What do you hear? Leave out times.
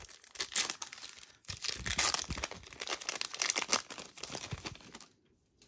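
Foil wrapper of a Topps Chrome trading-card pack being torn open and crinkled in two long stretches, with a short break between them.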